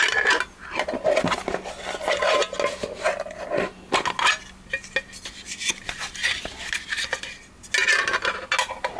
Sound effects > Objects / House appliances
OBJCont Small-Tin1
Handling, opening and closing a small tin box in my hands in a small office environment.